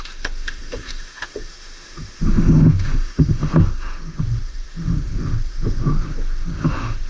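Water sloshing and knocking against a small fishing boat, with a few light clicks at first; the low sloshing noise grows louder about two and a half seconds in.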